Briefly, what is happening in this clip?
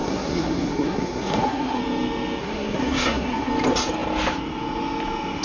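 Battery-electric Scania truck running on its electric drive, a steady hum of several tones.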